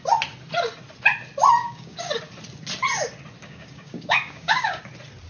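Border collie barking: a run of short, high barks, each falling in pitch, with a brief pause in the middle and a longer pause near the end.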